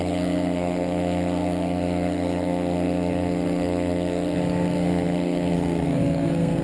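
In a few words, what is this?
microlight engine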